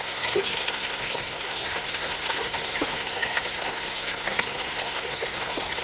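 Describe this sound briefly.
Small woodland creek spilling over a low drop: a steady trickling splash with scattered short gurgles.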